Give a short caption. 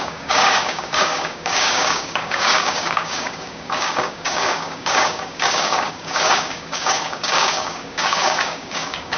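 Handful of freshly popped popcorn rustling and crunching in a plastic tub as a hand digs and scoops through it, in short irregular bursts, while the unpopped kernels are being looked for.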